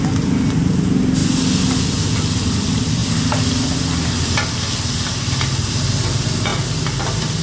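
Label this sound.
frying food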